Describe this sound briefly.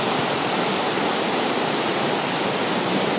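Flooded Nanzixian Creek, a torrent of muddy brown water swollen by a night of heavy rain, rushing over its gravel bed in a loud, steady, unbroken rush.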